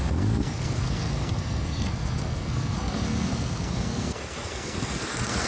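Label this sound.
traffic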